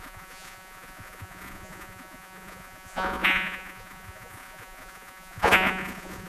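Two sharp clacks of carom billiard balls being struck, about two and a half seconds apart, each ringing briefly, over steady hall background.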